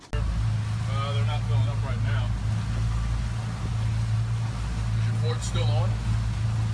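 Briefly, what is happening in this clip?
The outboard engines of a 30-foot Cobia center-console boat running as a steady low hum.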